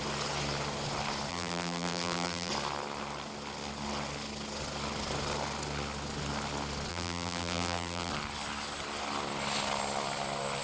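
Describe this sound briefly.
Medical helicopter running, a steady drone of turbine whine and rotor.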